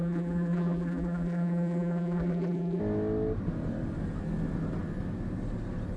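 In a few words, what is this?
car engine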